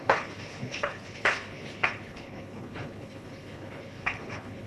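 Chalk writing on a chalkboard: a faint series of short, irregular taps and scratches as the letters are written.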